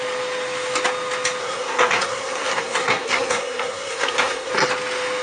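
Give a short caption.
Desktop printer printing pages: a steady mechanical hum with a constant tone, broken by irregular clicks as sheets feed out.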